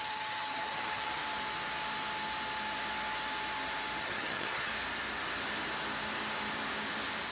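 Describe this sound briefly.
Sawmill band saw cutting lengthwise through a Japanese kalapanax log as the carriage carries it past the blade: a steady rushing hiss of the blade in the wood with a constant high whine running through it.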